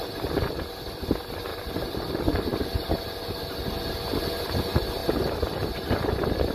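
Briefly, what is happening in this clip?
Iveco Stralis truck's diesel engine running steadily to power the hydraulics of its Terex Atlas TLC 105.2 crane, with a steady tone over the rumble.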